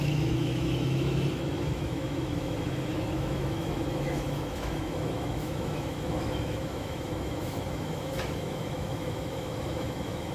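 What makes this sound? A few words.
gas oven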